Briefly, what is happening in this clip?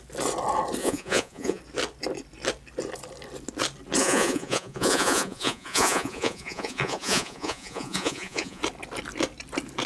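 Close-miked eating: a person chewing a mouthful of green onion kimchi, with many short, irregular crunches and wet mouth sounds.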